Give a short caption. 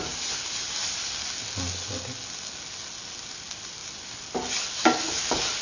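Shallots, tomato and dried red chillies sizzling in hot oil in a pan while a spatula stirs them, scraping and knocking against the pan.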